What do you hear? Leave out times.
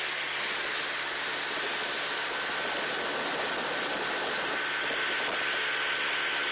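Small motorboat's engine running steadily at cruising speed, with water rushing along the hull and wind.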